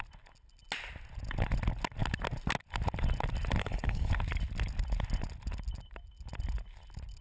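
Dog running flat out through snow with a GoPro strapped to its back: wind rumble on the microphone under a rapid, jumbled run of knocks and clinks as the camera and harness jolt with each stride.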